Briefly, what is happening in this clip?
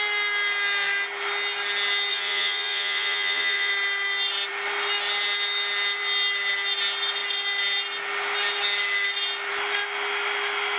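Handheld rotary tool with a small carving bit running at a steady high speed and grinding into a wooden lure blank: a constant motor whine with a rasping cut over it.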